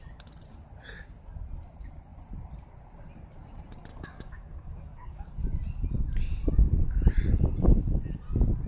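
Outdoor background with faint scattered distant calls. Heavy, uneven low rumbling on the phone's microphone starts about five seconds in and carries on for about three and a half seconds.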